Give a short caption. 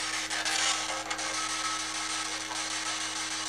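PSB7 ghost box radio sweeping through stations: a continuous hiss of radio static, chopped by a few brief gaps and blips, over a steady low hum.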